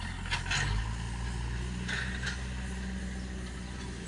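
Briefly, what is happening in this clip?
An engine running steadily at low revs.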